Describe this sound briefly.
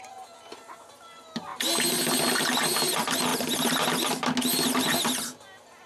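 Immersion stick blender running in a glass measuring cup of soap oils and red colorant.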